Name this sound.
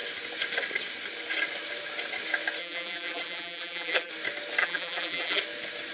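ratchet wrench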